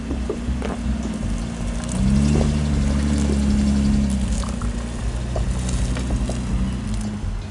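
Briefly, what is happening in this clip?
Toyota Land Cruiser FZJ80's supercharged straight-six engine pulling under load up a steep, loose sandy hill.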